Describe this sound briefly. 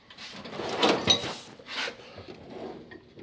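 Tool chest drawer sliding on its runners, in two spells.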